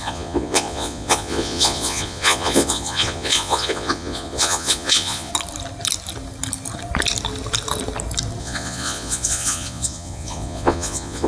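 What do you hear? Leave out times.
Close-miked chewing of Indian sweets.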